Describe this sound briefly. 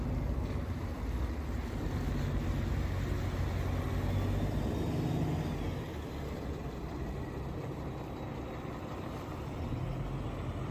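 Diesel engine of a NefAZ 5299 city bus pulling away from a stop, its low hum rising and falling, mixed with passing street traffic and wind on the microphone.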